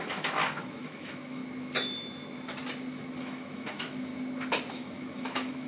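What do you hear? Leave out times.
Scattered light knocks and clicks of a person getting up and moving about at a desk, over a steady low hum.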